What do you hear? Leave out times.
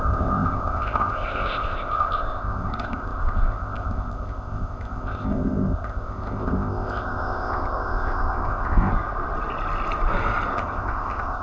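Water lapping and sloshing against a kayak's hull on open sea, with scattered splashes, under a steady hiss.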